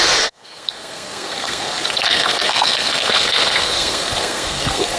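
Shallow stream water running and trickling, with many small splashes and ticks. The sound cuts out abruptly about half a second in and then fades back up.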